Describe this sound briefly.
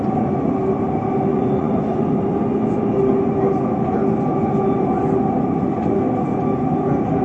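Dubai Metro train running, heard from inside the carriage: a steady rumble and hiss with a few faint steady whines.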